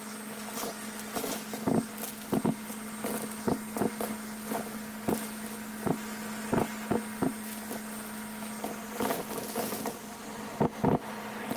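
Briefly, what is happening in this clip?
Vacuum cleaner running with a steady motor hum while picking up plastic beads and sequins from a shag rug. Frequent sharp clicks and crackles come in irregular clusters as the debris rattles into the machine.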